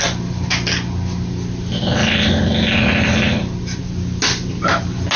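Discs being put back into a multi-disc case: handling rustle and a few sharp plastic clicks, the last three close together near the end as the discs snap onto the hubs. A low steady hum runs underneath.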